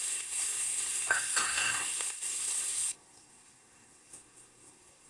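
Chopped onions dropped into hot oil in a pot, sizzling loudly as they start to fry, with a few metal clinks near the middle. The sizzling cuts off abruptly about three seconds in.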